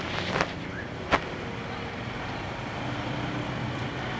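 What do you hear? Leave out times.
A motorbike taxi's engine running under way through city traffic, heard from the pillion seat with wind and road noise.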